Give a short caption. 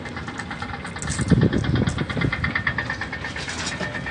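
An engine running steadily with a fast, even knocking rhythm. Louder low bumps come and go over it.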